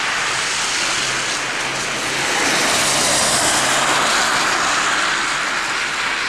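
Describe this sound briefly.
Cars passing one after another on a wet, slushy road: tyre hiss swells and fades several times, with a low engine hum under the first passes.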